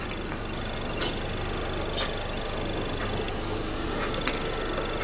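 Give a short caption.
A cat chewing on a small lizard it has caught.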